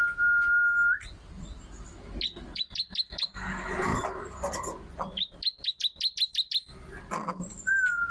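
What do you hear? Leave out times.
Prinia (ciblek) singing.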